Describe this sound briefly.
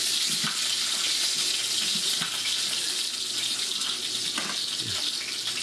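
Italian sausage sizzling in a frying pan, a steady hiss, with a few faint knife cuts through an onion on a cutting board.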